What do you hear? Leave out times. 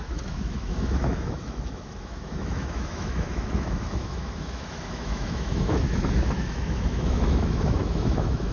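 Tornado winds rushing and buffeting the vehicle and microphone, swelling and easing in gusts.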